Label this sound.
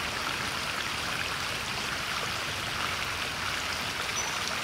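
stream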